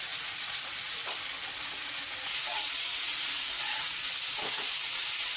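Chopped vegetables and sweet corn sizzling on high heat in a nonstick wok, stirred with a steel spatula. The sizzle gets louder about two and a half seconds in, and there are a couple of light spatula scrapes and taps against the pan.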